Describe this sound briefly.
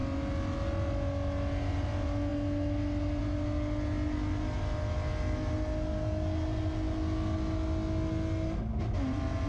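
BMW E36 Spec3 race car's inline-six engine under hard throttle, heard from inside the stripped cockpit.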